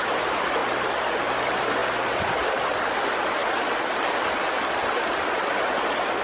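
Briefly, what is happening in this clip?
Fast-flowing river water rushing in a steady wash of noise.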